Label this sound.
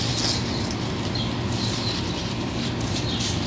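rustling leaves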